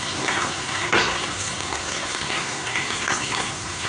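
Methi vadas (fenugreek fritters) frying in hot oil in a pan: a steady sizzle dotted with small crackles and pops, with one sharper click about a second in.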